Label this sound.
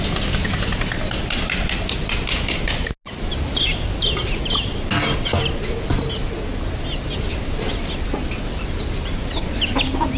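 chicken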